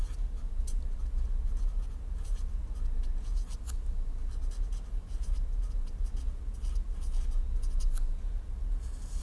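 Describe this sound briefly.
Pen writing on paper.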